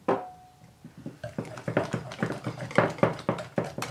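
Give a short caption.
Wire balloon whisk mixing flour into a water-and-yeast poolish in a glass bowl.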